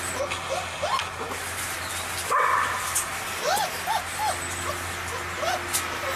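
Puppies whining in a string of short rising-and-falling squeaks, with one sharp, louder yip about two and a half seconds in.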